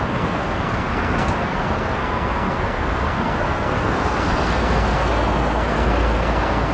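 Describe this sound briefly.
Steady road traffic noise from cars and motorcycles on the busy multi-lane road below the footbridge.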